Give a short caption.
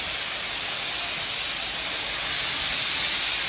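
Steam locomotive hissing steadily as it blows steam out low across the tracks and draws slowly in.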